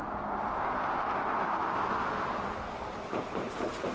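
Empty freight cars of a CSX local train rolling past on the rails: a steady rolling noise that swells a second or two in, then a run of sharp clacks from the wheels near the end.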